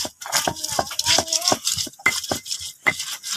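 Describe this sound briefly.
Stone pestle pounding and grinding wet spice paste in a flat stone mortar.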